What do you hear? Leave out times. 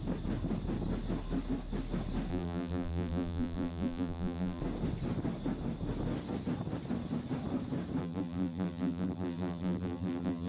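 Steam tank locomotive working along the line at speed: a steady run of rapid exhaust beats and hiss mixed with rail noise, with wind buffeting the microphone.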